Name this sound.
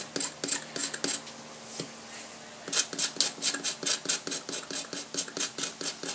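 hobby knife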